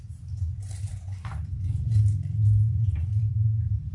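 Handling noise at the reading table as a Torah scroll is worked: a low rumble that grows louder about halfway through, with a few light rustles and taps.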